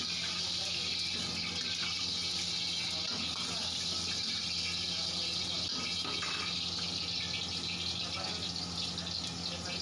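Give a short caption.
Hot oil bubbling and sizzling in a large iron wok over a gas burner: a steady hiss over the constant low rumble of the burner's flame.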